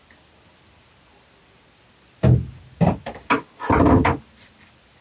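Handling noises from hard parts being moved: a sharp knock about two and a half seconds in, a few quick clicks, then a short rattling clatter.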